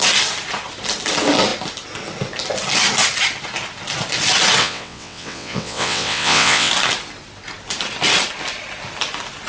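Wrapping paper on a gift box rustling and tearing in irregular short bursts as the box is unwrapped.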